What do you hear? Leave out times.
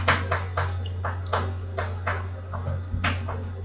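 Typing on a computer keyboard: irregular key clicks, with a low steady hum underneath.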